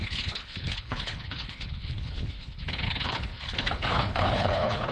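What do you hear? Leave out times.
A tractor engine running under load while it drags a heavy wooden grain tank across a flatbed trailer deck: wood and steel scraping, creaking and knocking, with many sharp cracks and bangs as the tank shifts and tips.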